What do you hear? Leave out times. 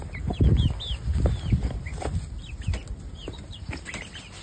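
Young hens clucking and chirping as they feed, with short high chirps repeating throughout and scattered light clicks.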